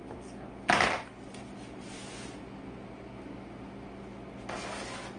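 Handling noises from cake-carving tools on a wooden cake board. There is a sharp knock about a second in, then short scraping sounds a second later and again near the end, over a steady low hum.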